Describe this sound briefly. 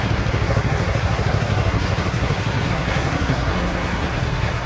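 Ursus C-335 tractor's diesel engine running steadily and loud, hauling a disc harrow.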